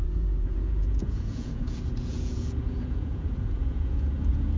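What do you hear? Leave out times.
Car driving slowly, heard from inside the cabin: a steady low road rumble under an engine hum whose pitch drifts up and down as the car speeds up and slows.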